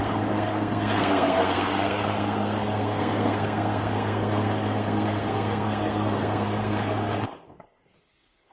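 Electric-motor forage chaff cutter running with a steady hum while green grass and straw are fed in and chopped, louder and rougher for a moment about half a second in. It cuts off suddenly near the end.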